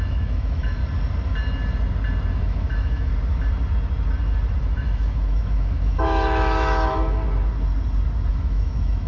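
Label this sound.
train horn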